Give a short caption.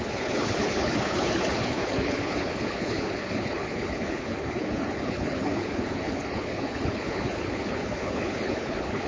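Gentle sea surf: small waves washing up over flat wet sand and drawing back, a steady rushing hiss.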